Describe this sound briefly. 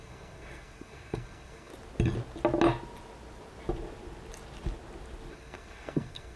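Close-miked chewing and mouth sounds of someone eating a fried chicken tender.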